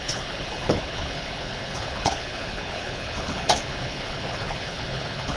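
Computer keyboard keys clicking as a chat message is typed: a few scattered keystrokes over a steady background hiss.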